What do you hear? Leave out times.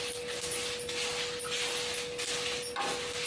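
A wooden spatula stirring niger seeds, dried red chillies and rock salt as they dry-roast in a stainless steel pan. The seeds rustle and scrape constantly, with many light knocks of the spatula against the pan and a few sharper ones. A steady hum runs underneath.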